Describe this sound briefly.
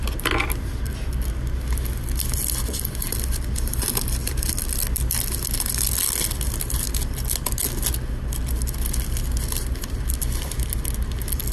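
Cellophane shrink wrap being picked at, peeled and torn off a plastic DVD jewel case: irregular crackling and crinkling of the thin plastic film, over a steady low hum.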